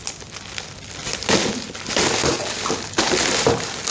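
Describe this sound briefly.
Clear plastic packaging wrap crinkling and rustling as hands pull and handle it around a chair, in irregular crackles.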